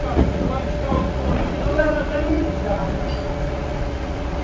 Dekerta, Kraków, Poland - (814 XY) Glass garbage service
Stereo recording of a service collecting glass garbage.
Recorded with Rode NT4 on Sound Devices Mix-Pre6 II.